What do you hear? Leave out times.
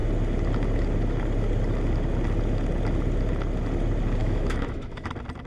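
A 2001 York 2.5-ton central air conditioner condenser unit.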